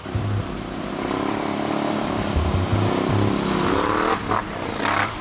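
Quad bike and dirt bike engines revving as they ride up a trail, the pitch rising and falling with the throttle. One passes close by near the end.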